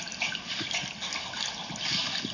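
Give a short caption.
A steady watery hiss like trickling water.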